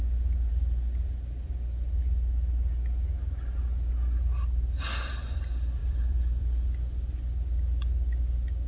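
A steady low rumble of background noise. About five seconds in there is a brief rush of breath-like noise, and near the end a few faint ticks of fingertips tapping a touchscreen.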